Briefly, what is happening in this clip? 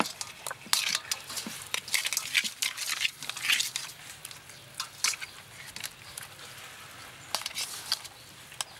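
Hands rubbing and squeezing whole chickens in a metal basin: irregular wet squishing and slapping of the skin, with sharp knocks now and then as the birds or fingers hit the bowl.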